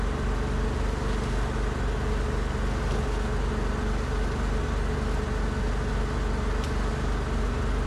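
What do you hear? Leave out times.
Boat engine running steadily at a constant speed, a loud low drone that does not change.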